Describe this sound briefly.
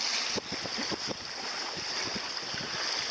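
Water rushing and lapping against the hull of a small centreboard sailing dinghy under way in a light chop, with wind buffeting the microphone.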